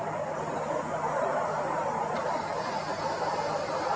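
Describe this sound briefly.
Steady outdoor ambience of distant traffic and insects: an even rushing noise with a faint low hum underneath.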